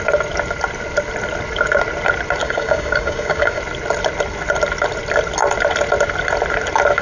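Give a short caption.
Running water trickling steadily, with many small irregular drips and splashes.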